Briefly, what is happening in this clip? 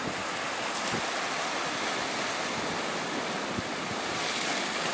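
Sea surf washing against a rocky shore.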